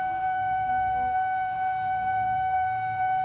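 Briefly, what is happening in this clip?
Railway level-crossing warning bell sounding continuously: a steady high ringing tone struck in an even, repeating rhythm, warning that a train is approaching while the barrier is down.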